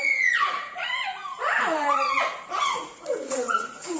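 Small dog whining, a run of high whimpers that each slide down in pitch, about five or six in a row.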